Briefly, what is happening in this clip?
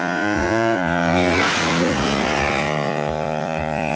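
Drag-race motorcycle with an open racing exhaust accelerating hard, its engine note climbing in pitch.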